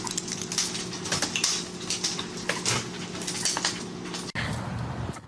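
A small dog's claws and a lattice baby gate clicking and rattling in many quick light taps as the dog scrambles over the gate, over a steady low hum. The sound cuts off about four and a half seconds in.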